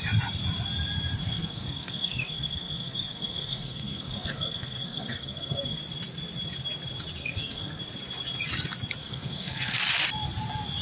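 Forest insects chirring steadily in several high-pitched layers, one of them pulsing. About nine and a half seconds in comes a short, loud burst of rustling noise.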